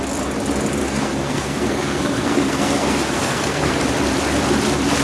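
A boat's engine running steadily, mixed with wind and open-water noise.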